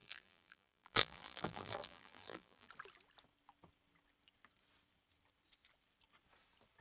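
A sharp knock about half a second in, followed by a couple of seconds of rattling clatter, then faint scattered ticks, like gear being handled in a small boat.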